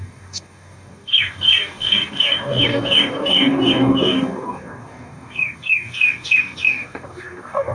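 A bird calling in the background: a run of about a dozen quick, sharp chirps at about four a second. After a short pause comes a second, shorter run of about six chirps.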